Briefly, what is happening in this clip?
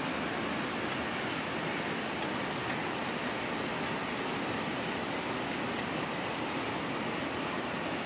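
Heavy rain drumming on a tin roof, a steady dense rushing hiss.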